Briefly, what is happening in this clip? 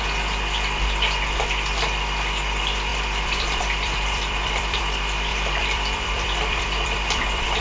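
Steady running of aquarium equipment: water trickling and a pump humming with a low drone. A few faint knocks.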